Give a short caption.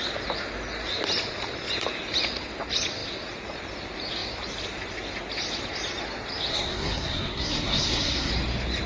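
Small birds chirping over steady outdoor background noise, their short high calls scattered irregularly throughout.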